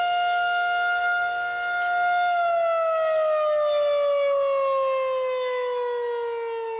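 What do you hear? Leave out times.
Federal Signal 2001-130 rotating electromechanical siren sounding a steady alert tone.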